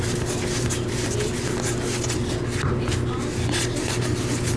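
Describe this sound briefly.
Stack of 2021 Topps Heritage baseball cards being flipped through in the hands.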